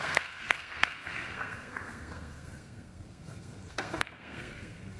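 Audience applause, with single hand claps about three a second standing out, dying away over the first couple of seconds. Then two sharp knocks come close together about four seconds in.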